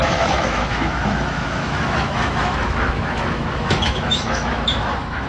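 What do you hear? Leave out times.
Portable drum concrete mixer running, a steady low churning rumble of its motor and turning drum.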